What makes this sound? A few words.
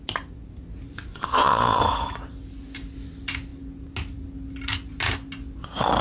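Lego bricks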